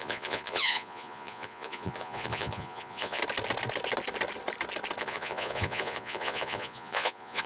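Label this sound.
ratchet wrench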